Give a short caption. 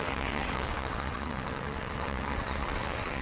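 A heavy diesel engine idling steadily under road traffic.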